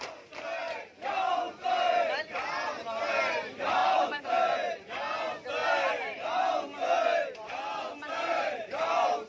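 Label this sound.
chanting crowd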